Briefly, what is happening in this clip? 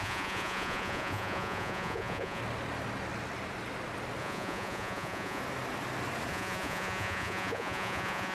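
Steady city road traffic, with vehicle engines running and a low hum throughout.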